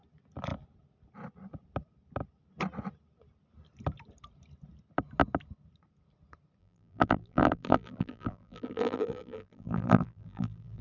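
Shallow seawater splashing and sloshing in short, irregular bursts as someone wades and stirs the water, growing busier and louder past the middle.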